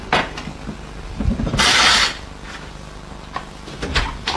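Frying pan and plates clattering: scattered knocks and clinks of crockery, with a louder half-second of noise about one and a half seconds in and a short ringing clink near the end.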